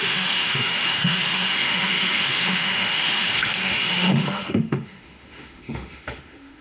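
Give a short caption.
Bathroom sink faucet running with a steady hiss as a small child's hands are rinsed under the stream.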